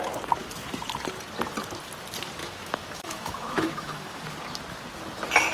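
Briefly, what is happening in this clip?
Water poured from a plastic ewer over a metal pot lid and tea glasses, with light splashing and small clinks of glass and metal.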